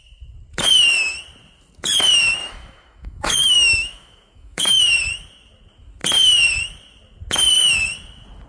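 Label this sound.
firework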